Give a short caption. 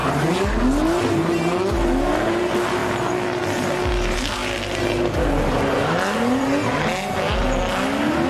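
Drift cars sliding sideways.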